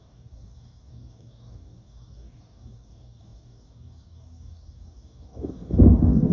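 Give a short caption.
Thunder rumbling low and faint.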